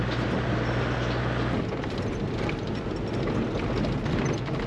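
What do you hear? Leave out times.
Toyota 80 Series LandCruiser driving along a dirt track, heard from inside the cabin: a steady engine drone with tyre and road noise and scattered light knocks.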